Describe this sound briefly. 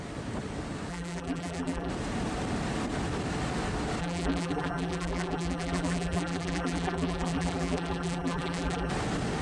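Wind rushing over an open convertible and buffeting the microphone, with the 1955 Ford Thunderbird's V8 running steadily underneath at highway cruising speed.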